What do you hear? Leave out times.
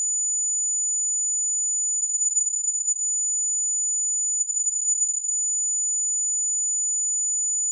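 A pure 6961 Hz sine-wave test tone, one steady high-pitched whistle held without any change.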